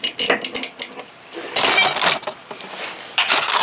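Steel hand tools clinking and rattling: a socket, extension and ratchet handled against a mower deck's blade spindle nut, with several sharp clicks in the first second and longer metallic clatters near the middle and at the end.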